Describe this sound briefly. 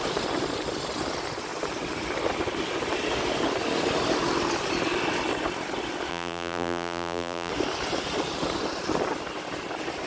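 Steady vehicle road noise from riding along a busy road, with some wind on the microphone.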